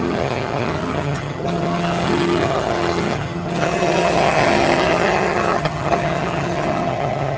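1966 Ford Galaxie's crate V8 under hard acceleration, revving up toward 6,000 rpm. It climbs in pitch and drops back at upshifts about two, four and six seconds in.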